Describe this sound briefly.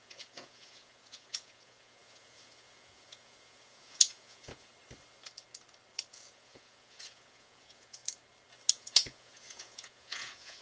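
Small plastic LEGO pieces clicking and clattering as they are pressed together and set down on a wooden table: irregular sharp clicks.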